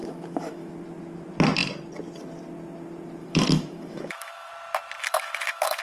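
Thin plywood cutouts dropped onto a plywood hull frame: two sharp wooden clacks about two seconds apart, then a quick run of lighter clattering as more pieces land on the pile near the end.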